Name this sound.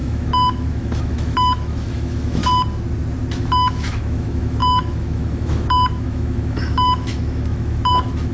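patient monitor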